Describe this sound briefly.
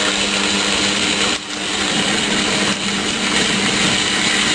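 JET bench milling machine running, its small slitting saw cutting a slot through a cast-iron holder: a steady motor hum under a continuous cutting hiss.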